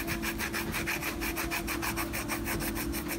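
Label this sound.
colored pencil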